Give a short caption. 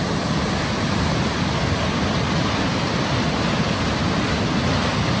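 Muddy flash-flood water rushing through a swollen roadside ditch and a road culvert.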